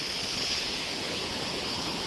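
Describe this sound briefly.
Steady rushing of a whitewater river and waterfall, an even hiss without breaks.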